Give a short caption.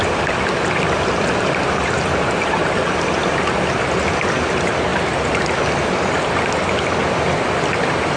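Steady running water, like a flowing stream, with scattered small drip-like ticks throughout.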